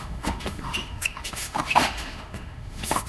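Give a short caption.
Racquetball rally on a concrete court: repeated sharp pops of the hollow rubber ball coming off the racquet strings and the concrete walls and floor, at an irregular pace.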